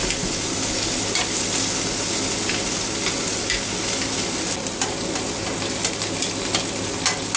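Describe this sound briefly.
Butter and vegetable ribbons sizzling on a hot steel plancha griddle, with a steady hiss. Metal tongs click and scrape against the griddle now and then as the vegetables are tossed.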